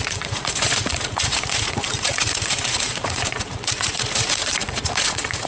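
Garden hoe chopping and scraping into soil in quick, irregular strokes, the footage sped up: a dense run of sharp knocks and scrapes.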